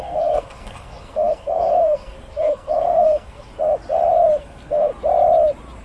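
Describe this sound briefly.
Spotted doves cooing.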